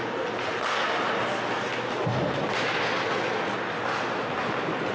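Ice hockey skate blades scraping and carving the ice in hissing strokes, with one dull thud a little past two seconds in.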